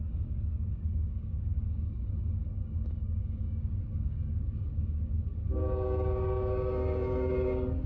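CSX diesel locomotive rumbling steadily past, sounding its multi-note air horn once for about two seconds near the end.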